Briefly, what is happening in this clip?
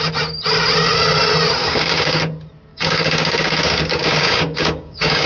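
Ryobi cordless impact driver hammering a nut tight through a socket and extension, in a series of short and long bursts with pauses between.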